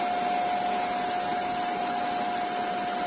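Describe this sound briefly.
Wood lathe running steadily with a constant whine while a spinning stabilized-wood handle is sanded and polished by hand, the sandpaper and cloth rubbing against the turning work.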